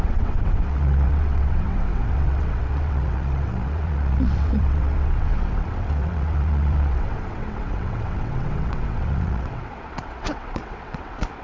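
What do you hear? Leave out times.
A low, steady rumbling drone.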